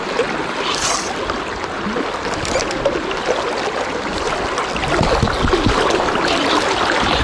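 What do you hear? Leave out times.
River current flowing steadily around the wading anglers, a constant even rush of water.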